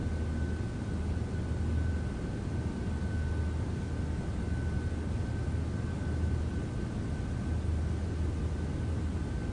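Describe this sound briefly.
Steady low mechanical hum with a thin high whine above it and a light hiss, unchanging throughout.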